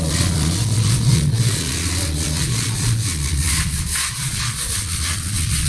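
Whiteboard duster wiping marker writing off a whiteboard: repeated back-and-forth rubbing strokes.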